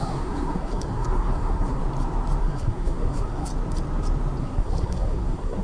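Small, irregular clicks, a few each second, from the plastic threads and parts of a Wing Sung 601 fountain pen as its filling-mechanism end is unscrewed by hand from the barrel.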